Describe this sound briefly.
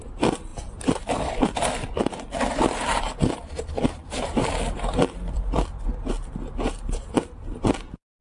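Close-up crunching and chewing of crushed, crispy ice, a dense run of sharp irregular crunches.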